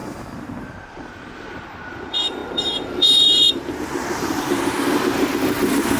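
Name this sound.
passing vehicles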